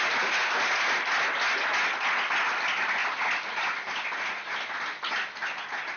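Audience applauding, loud at first and then thinning out to scattered claps near the end.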